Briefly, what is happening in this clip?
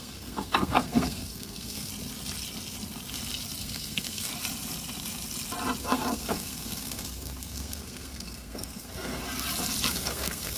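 Steak fat sizzling hard on a cast-iron Grizzler plate during a grease flare-up, with a steady hiss.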